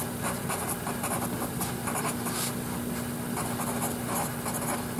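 Pencil scratching on graph paper in short, faint strokes as words are handwritten, over a faint steady hum.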